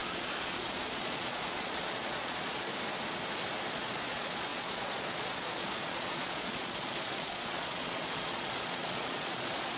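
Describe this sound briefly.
Steady, loud machine noise of a beverage can depalletizer and its conveyors running: a continuous hiss-like rush with a few faint knocks.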